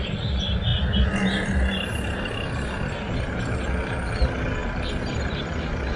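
Wind rumble on a bicycle-mounted camera while riding along a paved lane, with faint high chirping in the background.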